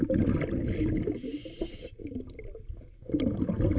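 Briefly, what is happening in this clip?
Muffled sloshing and bubbling water around a camera held just under the sea surface.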